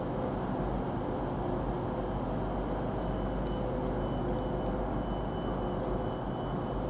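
Steady rumble of a diesel train idling, with thin high-pitched tones that come and go from about two and a half seconds in.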